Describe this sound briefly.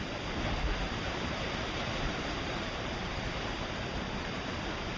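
Ocean surf breaking on a rocky shore: a steady rush of waves.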